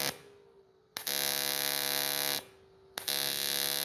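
AC TIG welding arc on aluminium plate, a steady buzz struck in short runs: it stops just after the start, strikes again about a second in for a second and a half, and again near the end. In the gaps a faint steady hum from the welding machine. It is a test burn, at a setting found to be burning hot.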